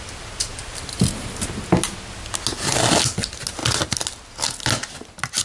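A knife slitting the packing tape on a small cardboard box, then the cardboard flaps being pulled open: a run of sharp clicks and scrapes, with a longer tearing rasp about two and a half seconds in.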